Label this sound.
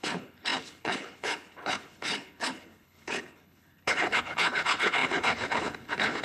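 hand file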